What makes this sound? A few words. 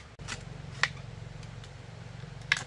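knocking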